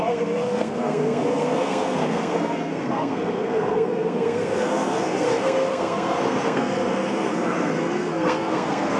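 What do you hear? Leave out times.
Sprint car engines running on a dirt oval, a steady, continuous sound whose pitch wavers up and down as the car laps.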